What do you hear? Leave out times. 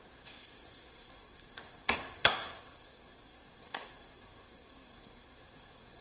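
Metal clinks and clanks of lug nuts and hand tools being handled on a heavy truck's front wheel hub.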